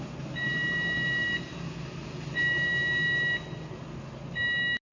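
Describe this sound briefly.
A 7¼-inch gauge miniature train passes close by, the noise of its wheels on the track swelling and fading.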